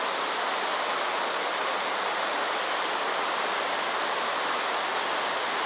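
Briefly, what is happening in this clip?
Steady rush of a fast mountain stream running over rocks and riffles.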